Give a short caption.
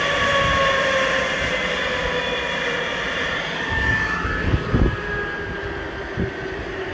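Motorlet M701C-500 turbojet running with a steady high whine.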